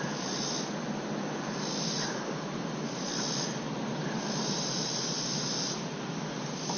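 Outdoor background on the water: a steady low hum and hiss, with a high-pitched hiss that swells and fades about every second and a half.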